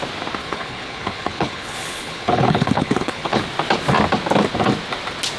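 Wood campfire crackling and popping: scattered pops at first, then a denser run of irregular crackles for a couple of seconds from about halfway through.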